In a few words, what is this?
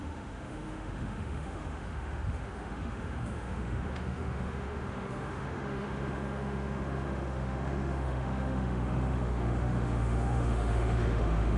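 engine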